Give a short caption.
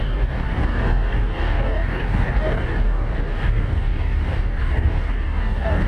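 Light aircraft's engine and slipstream wind in the cabin of a jump plane with the door open: a steady, loud drone.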